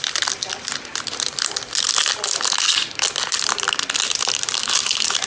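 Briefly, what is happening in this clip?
Foil wrapper of a 2017 Absolute Football trading-card pack crinkling as it is handled and torn open.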